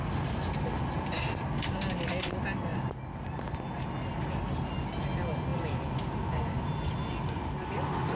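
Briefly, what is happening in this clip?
Steady cabin noise inside a parked Boeing 737-800: a low rumbling hum of the air supply with a faint steady whine, scattered with small clicks and paper rustles as the seat-pocket safety card is handled.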